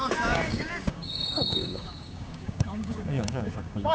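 Live pitch sound of a five-a-side football match: players' voices calling out over the play, with a few sharp knocks of the ball being kicked and a short, steady high whistle about a second in.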